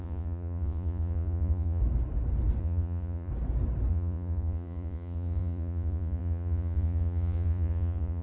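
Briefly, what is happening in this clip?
Pickup truck driving through town, heard from inside the cab: a steady low engine and road rumble.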